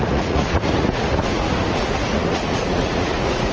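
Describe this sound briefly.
New York City Subway R46 train pulling out of an elevated station, its cars rolling past close by with a steady running noise of wheels on rail.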